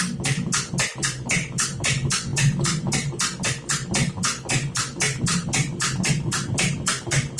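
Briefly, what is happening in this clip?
Wind-up plastic rocking toy running.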